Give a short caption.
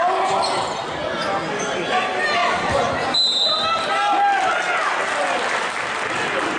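A basketball being dribbled on a hardwood gym floor amid the overlapping chatter and shouts of players and spectators, echoing in a large gym.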